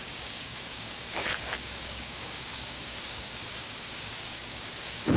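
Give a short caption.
A steady high insect drone.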